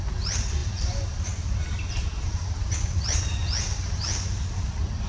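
High-pitched animal chirps, short and sweeping downward, repeated at irregular intervals over a steady low rumble.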